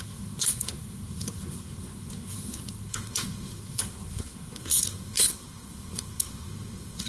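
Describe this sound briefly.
Hand socket ratchet clicking in short runs as the intercooler bracket bolts are tightened, with metal tool clinks in between.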